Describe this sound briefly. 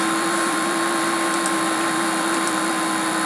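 Steady background hiss with a constant electrical hum from a desk microphone recording, broken by a few faint clicks.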